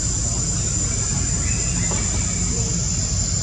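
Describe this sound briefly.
Steady high-pitched drone of insects, such as crickets or cicadas, held unbroken over a low background rumble.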